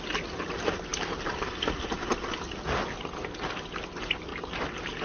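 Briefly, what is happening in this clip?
Kitchen sink faucet running, with water splashing over hands as they are rinsed and rubbed under the stream.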